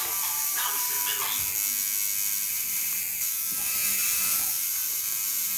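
Electric tattoo machine buzzing steadily as it needles skin.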